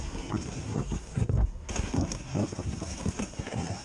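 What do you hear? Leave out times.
Mountain bike descending a dirt forest singletrack, heard from a camera on the rider: wind buffeting the microphone and the tyres running over loam, with the bike rattling and knocking over roots and bumps.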